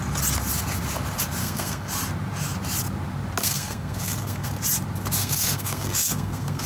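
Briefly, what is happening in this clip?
Oracle cards brushing and sliding against each other as a hand moves over a fanned spread to pick one. Soft scattered rustles.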